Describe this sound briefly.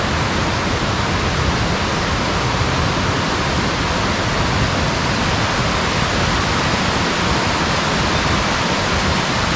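Steady, even rushing of a mountain stream, with no breaks or changes.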